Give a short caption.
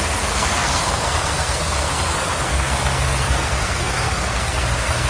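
Waterfall: a steady, loud rush of falling water that starts suddenly and runs on without a break.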